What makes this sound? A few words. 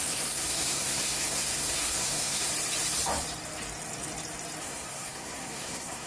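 water tap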